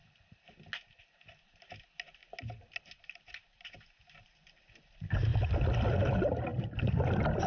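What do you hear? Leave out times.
Underwater breathing through a diver's regulator.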